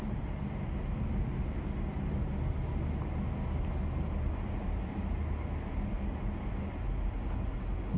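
Road and engine noise heard from inside a moving car's cabin: a steady low rumble of tyres and engine at cruising speed, swelling louder briefly near the end.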